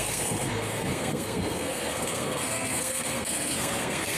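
Busy city street traffic noise, steady throughout, with a minibus driving past close by at the start.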